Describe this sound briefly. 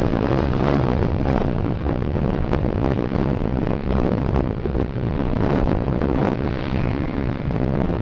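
Loud, steady wind buffeting the microphone of a camera mounted on a moving vehicle, with road noise underneath.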